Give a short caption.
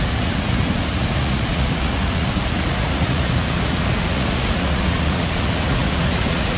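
Steady rush of water from a large waterfall, a dense even noise strongest in the low range.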